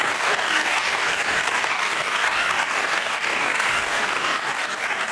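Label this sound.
applause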